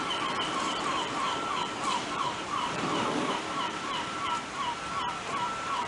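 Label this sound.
water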